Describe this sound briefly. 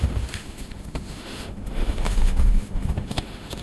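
A sheet of paper being handled and a ballpoint pen writing and underlining on it: scattered rustles, scratches and small taps. A faint steady low hum runs underneath.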